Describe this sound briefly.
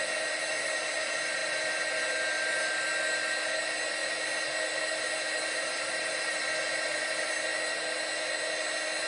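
Handheld craft heat tool running steadily, its fan whirring with a steady high whine as it blows hot air over a freshly inked paper tag to dry the ink.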